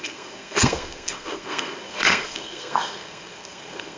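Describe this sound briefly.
Dog moving around a plastic toy keyboard: four sharp taps and knocks.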